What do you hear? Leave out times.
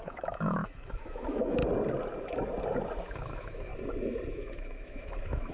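Sea water sloshing and gurgling around an action camera held just under the surface, heard muffled through the camera's waterproof housing.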